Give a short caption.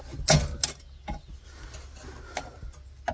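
Scattered, irregular clicks and knocks of hand work on a 2001 Chevy Silverado's column shift lever as its parts are worked loose.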